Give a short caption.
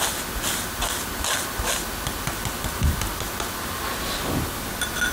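Stainless mesh sieve shaken and tapped over a stainless steel bowl to sift flour.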